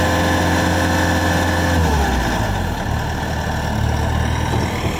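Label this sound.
loader engine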